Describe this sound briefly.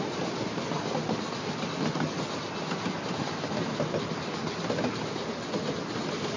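Steam locomotive whistle sounding a chord of several tones in four blasts, long, long, short, long, over the steady noise of the train rolling along the track. Long-long-short-long is the standard signal for a train approaching a grade crossing.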